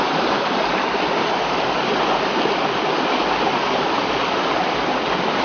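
Water of a small river rushing steadily.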